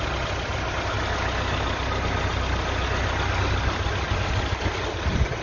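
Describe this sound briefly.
Nissan D21's 2.0-litre four-cylinder engine idling steadily, heard over the open engine bay.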